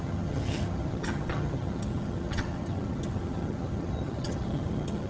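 A few faint, scattered computer mouse clicks over a faint steady low hum.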